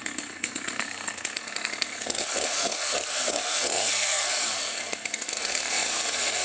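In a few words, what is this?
chainsaw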